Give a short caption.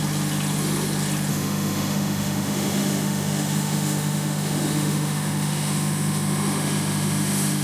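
Aquarium pump humming steadily, with water trickling in the tank.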